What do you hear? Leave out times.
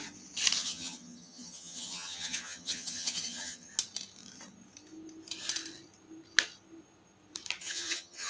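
A sheet of origami paper rustling and crinkling as it is handled and folded, in uneven bursts. Every so often there is a short crisp snap where a crease is pressed flat.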